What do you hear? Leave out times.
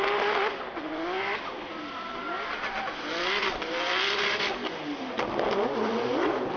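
Drift car's engine revving up and down again and again as the throttle is worked through a slide, over the hiss of tyres spinning and skidding.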